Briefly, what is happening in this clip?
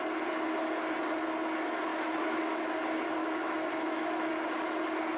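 Salish-class BC Ferries ferry's machinery running with a steady, unchanging hum over a hiss.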